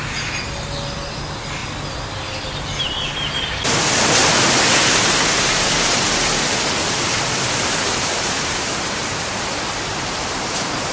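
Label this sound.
wind in trees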